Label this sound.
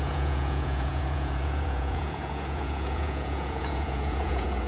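bulldozer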